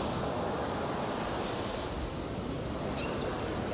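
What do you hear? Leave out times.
Recorded sea surf: waves washing in and ebbing.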